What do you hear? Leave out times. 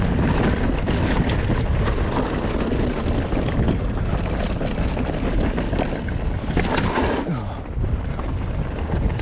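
Mountain bike descending a rough dirt trail: wind rushing over the microphone with tyre noise and frequent knocks and rattles from the bike over the ground.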